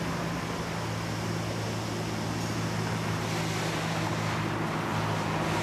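Street ambience at a quiet grade crossing: steady road-traffic and wind noise over a constant low engine-like hum.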